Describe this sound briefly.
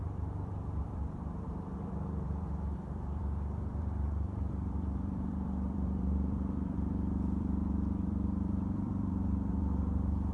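Airbus H130 (EC130) single-turbine helicopter flying past overhead: a steady low rotor and turbine drone that grows gradually louder as it approaches.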